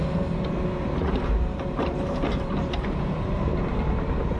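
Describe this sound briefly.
Diesel engine of compact earthmoving equipment running steadily while it works, with intermittent clanks and knocks.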